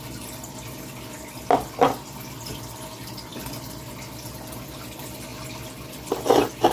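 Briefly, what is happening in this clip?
Aquarium filter water trickling and bubbling steadily, with a few sharp knocks and clicks.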